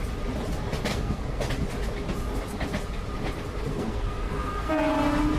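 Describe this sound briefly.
WCAM-1 electric locomotive hauling a passenger train at speed, with the steady whine of its traction motors over the rumble and clatter of wheels on the track.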